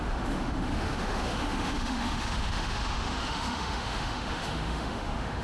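A car passing by on the street, its tyre and engine noise swelling over a second or two and fading away again.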